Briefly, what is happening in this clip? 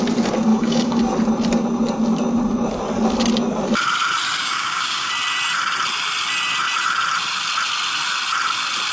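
Radio-controlled toy excavator's small electric motors and plastic gearboxes whirring and buzzing, with ratchet-like clicking as the arm and tracks move.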